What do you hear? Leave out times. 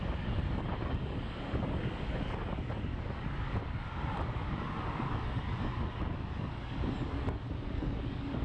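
Honda PCX scooter riding through city traffic, its single-cylinder engine running under heavy wind rumble on the microphone.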